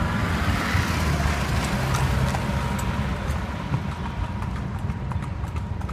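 Horse's hooves clip-clopping on asphalt as it pulls an open carriage, heard from the carriage, over a steady low rumble.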